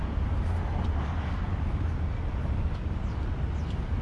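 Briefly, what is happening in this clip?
Steady rumble of congested road traffic running close by.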